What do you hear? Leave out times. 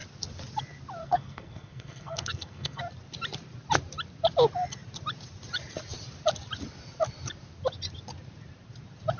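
Grey francolin giving soft, short chirps that fall in pitch, scattered a dozen or so times, among faint scattered clicks.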